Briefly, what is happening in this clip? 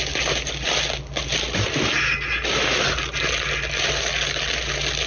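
Clear plastic packaging bag crinkling as it is handled, in uneven crackly flurries.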